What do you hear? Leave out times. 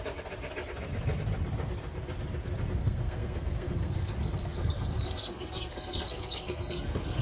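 Double Fairlie narrow-gauge steam locomotive approaching with its train.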